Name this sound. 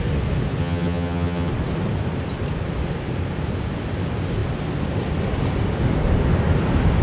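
glass bottle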